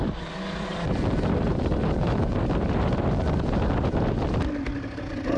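Wind buffeting the camera microphone on a fast-moving electric dirt bike.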